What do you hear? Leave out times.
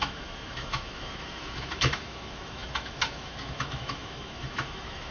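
Computer keyboard clicking under someone typing: sparse, irregular keystrokes.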